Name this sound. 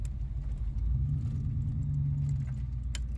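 pickup truck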